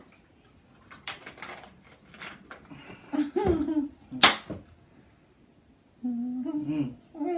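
A plastic soft-drink bottle set down with a single sharp knock about four seconds in, between muffled, pitched humming sounds from people holding water in their mouths, one just before the knock and two longer ones near the end.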